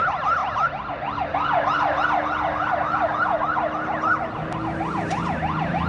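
Vehicle siren in a fast yelp, its pitch sweeping up and down about four times a second, with vehicle engines running low underneath.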